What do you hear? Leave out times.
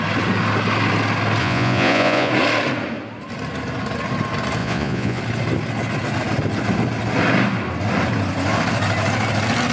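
Monster truck engine revving hard, its pitch rising and falling several times as the truck drives across the dirt.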